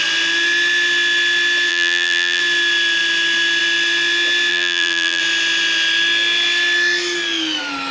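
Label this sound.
electric fishing reel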